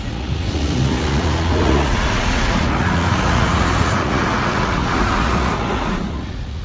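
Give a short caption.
Spray jets of a Washworld High Velocity automatic car wash hitting the car's body and windows, heard from inside the cabin as a hiss over a steady low hum.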